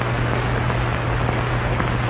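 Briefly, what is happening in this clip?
Steady hiss with a low mains-type hum and a few faint crackles: the background noise of an old film soundtrack between narration lines.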